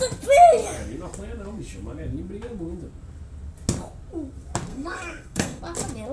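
Playful voices of a boy and a man, the boy laughing near the start, with three sharp knocks of plastic toy dinosaurs about halfway through.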